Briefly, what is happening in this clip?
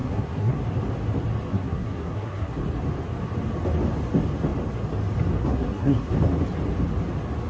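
Running noise inside the cab of Tobu 8000-series electric train set 8111: a steady rumble of wheels and running gear on the rails.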